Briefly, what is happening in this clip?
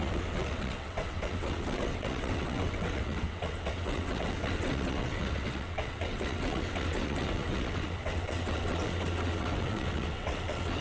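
E001 Train Suite Shikishima passing slowly under its own diesel power.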